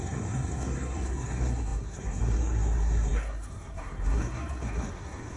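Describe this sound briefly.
Mack truck's diesel engine pulling through the gears of an 8-speed manual transmission, heard from inside the cab.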